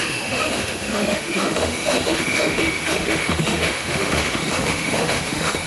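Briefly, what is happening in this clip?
Electric hand mixer running steadily with a high whine, its beaters whisking batter in a plastic bowl.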